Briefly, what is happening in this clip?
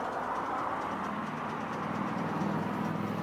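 Street traffic passing a tram stop.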